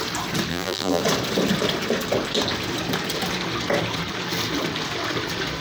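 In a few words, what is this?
water splashing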